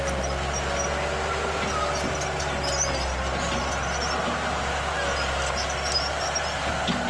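Heavy earthmoving machine's engine running steadily under work, with a faint wavering whine and short high squeaks, and a knock about seven seconds in.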